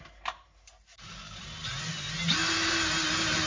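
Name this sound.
drill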